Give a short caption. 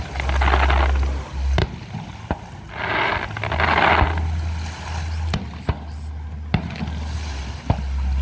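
Fireworks shells bursting, a string of sharp bangs at uneven intervals, some close together.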